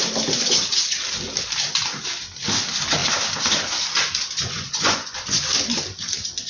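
German shorthaired pointer puppies playing, making small puppy noises over a busy run of quick scratchy clicks and scuffles.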